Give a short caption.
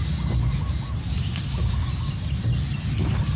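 Outdoor ambience: a steady low rumble with faint bird calls now and then.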